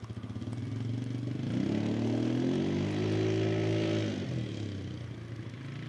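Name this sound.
ATV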